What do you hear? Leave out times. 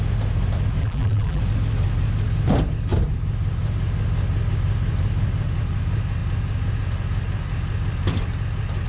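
Tow truck engine idling steadily.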